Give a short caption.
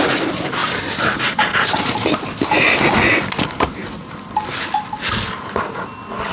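Irregular rustling, scraping and knocking of cardboard as a cat paws and bats at a cardboard cutout and box.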